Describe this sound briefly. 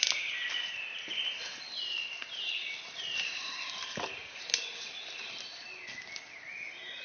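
Woodland birds singing, several overlapping songs throughout, with a few sharp cracks among them.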